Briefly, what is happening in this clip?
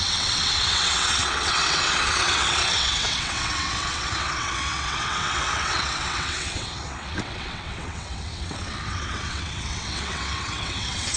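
Small electric RC truck (Losi Mini-T) driving on asphalt.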